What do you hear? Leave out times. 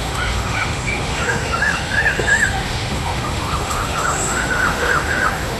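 Outdoor ambience of birds chirping and calling.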